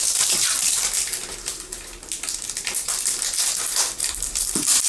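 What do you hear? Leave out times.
Plastic wrapping on a CD crinkling and tearing as it is pulled off.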